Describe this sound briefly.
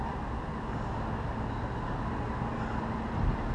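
Steady city street ambience with distant traffic noise.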